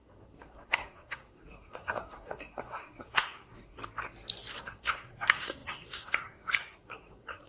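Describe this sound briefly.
Close-miked chewing of a mouthful of fish curry and rice, with a quick, irregular run of wet mouth clicks and smacks.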